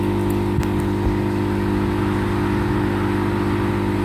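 Steady low electrical hum over a faint hiss, with two small clicks a little under a second in and again half a second later.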